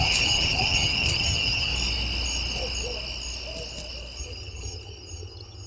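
Crickets chirping in a steady, pulsing high trill, fading out gradually to silence near the end.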